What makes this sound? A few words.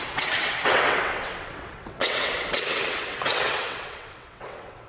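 handling noise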